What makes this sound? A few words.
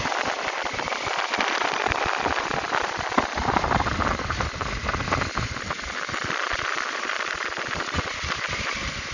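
motorcycle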